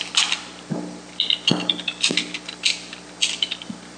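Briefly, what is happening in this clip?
Typing on a computer keyboard: runs of quick keystrokes with short pauses between words and phrases, over a faint steady hum.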